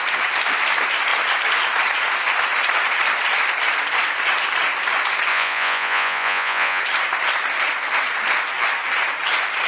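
Audience applauding steadily, breaking off abruptly at the end.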